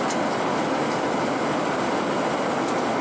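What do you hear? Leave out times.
Steady cabin noise of a Boeing 737-900ER in cruise, heard inside the cabin at a window seat: an even rush of airflow over the fuselage mixed with the drone of its CFM56-7B turbofan engines.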